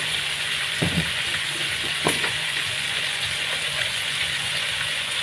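Chicken pieces and chicken feet frying in a wok with spice paste, a steady sizzling hiss with a few faint clicks.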